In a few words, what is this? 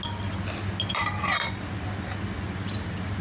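cutlery on pan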